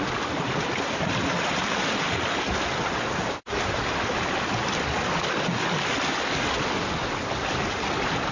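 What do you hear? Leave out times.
Small lagoon waves lapping, a steady wash of water that swells louder now and then.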